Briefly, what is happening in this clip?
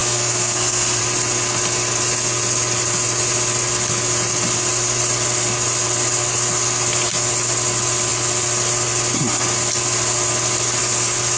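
Steady hum of running equipment made of several fixed tones. Over it come a few short, sparse clicks and taps as small carburetor parts and tools are handled.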